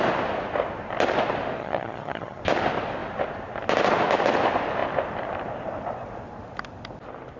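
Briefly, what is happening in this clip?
Aerial fireworks shells bursting.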